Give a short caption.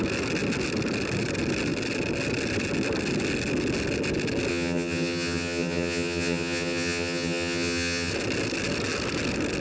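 Steady rushing wind noise and rumble on the microphone of a camera carried on a moving bicycle, running at an even level throughout.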